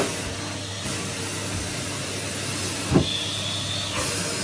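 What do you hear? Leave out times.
Henry cylinder vacuum cleaner running steadily, with a hum over a rush of air.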